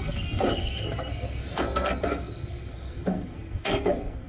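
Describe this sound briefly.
Steel open-end spanner working fuel-line fittings on a tractor's diesel engine: a scattered string of sharp metal clicks, taps and clinks as the nuts are turned and the spanner is repositioned.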